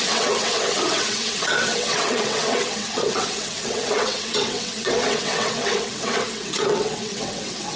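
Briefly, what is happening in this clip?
Browned onions and freshly added ginger-garlic paste sizzling in oil in a stainless steel pot.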